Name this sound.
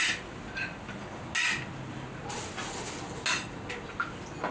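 plates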